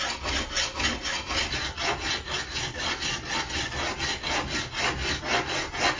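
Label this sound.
blade filing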